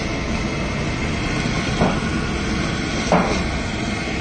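Steady, fairly loud rumbling background noise of an open-air street-food stall, with two short knocks about two and three and a half seconds in.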